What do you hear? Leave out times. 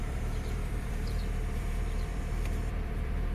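2013 Dodge Avenger's engine idling steadily, heard from inside the cabin, with a few faint clicks as the steering-column stalks are worked.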